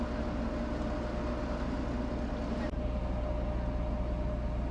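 Turboprop airliner engines running: a steady drone with a constant mid-pitched tone over a low rumble.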